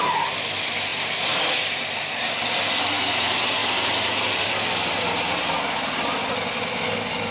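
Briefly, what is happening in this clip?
Classic muscle cars' engines running at low speed.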